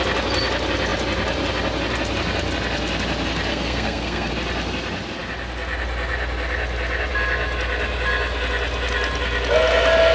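Steam locomotive running, with a steam whistle starting to blow near the end as a steady tone with a short break.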